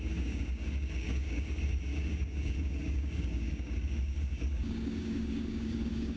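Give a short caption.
Outboard motor on a tunnel-hull boat running steadily at speed, with water rushing under the hull. The engine's pitch shifts suddenly a few times.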